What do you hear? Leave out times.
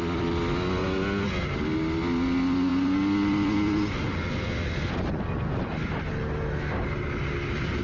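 2003 Honda CR250R two-stroke single-cylinder dirt bike engine under hard riding, its pitch climbing again and again under throttle and falling back.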